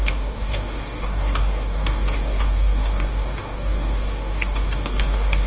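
Computer mouse and keyboard clicks: scattered sharp clicks that come in a quicker run near the end, over a steady low electrical hum.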